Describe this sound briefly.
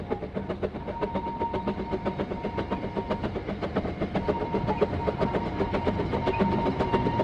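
Narrow-gauge saddle-tank steam locomotive working a train past.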